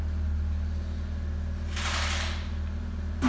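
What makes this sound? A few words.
car engine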